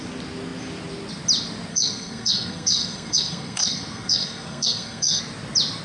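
A bird chirping: a short, high note that falls in pitch, repeated evenly about twice a second, starting about a second in. A single sharp click comes about halfway through.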